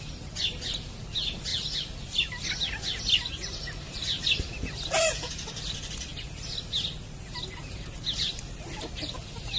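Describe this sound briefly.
Farmyard birds calling: a steady scatter of short, high chirps and peeps.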